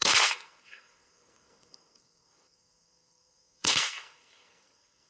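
Two shots from a Remington 597 semi-automatic .22 LR rifle firing CCI Mini-Mag hollow points, about three and a half seconds apart. Each is a sharp crack with a short decaying tail.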